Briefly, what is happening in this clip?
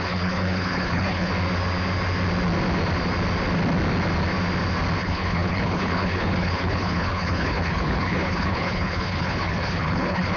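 Quadcopter drone's electric motors and propellers buzzing loudly and continuously, heard close up from its own onboard camera.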